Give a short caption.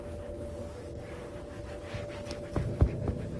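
Paper towel wiping and rubbing a wet vinyl door panel, a run of soft scuffing strokes.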